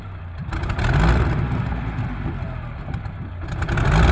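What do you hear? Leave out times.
Rolls-Royce Griffon V12 aero engine on a trailer stand being started.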